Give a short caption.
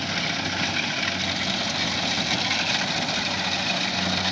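Kubota DC70Plus rice combine harvester's diesel engine and threshing machinery running steadily as it cuts rice.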